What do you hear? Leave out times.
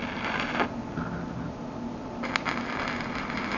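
Arc of a stick (electrode) welder on a small inverter machine, crackling and hissing as a 2 mm electrode lays weld on stainless steel.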